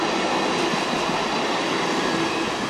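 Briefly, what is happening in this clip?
Diesel-hauled container freight train growing louder as it approaches, with a sharp click just before it arrives.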